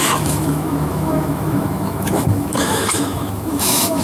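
A faint airy draw through a Druga RDA vape's drip tip, pulled through airflow that the vaper finds too tight, almost closed, fading within the first half second. Then a quiet room with a light click about three seconds in and a short breathy rush near the end.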